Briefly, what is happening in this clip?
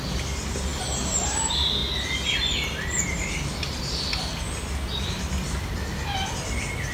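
Garden birdsong: several small birds chirping and warbling on and off, over a faint steady low rumble.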